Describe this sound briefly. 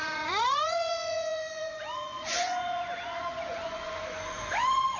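Fire apparatus sirens.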